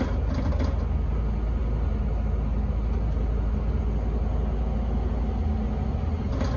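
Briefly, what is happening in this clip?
A Scania N270UD double-decker bus's five-cylinder diesel engine running as the bus drives, heard from inside the passenger saloon as a steady deep drone.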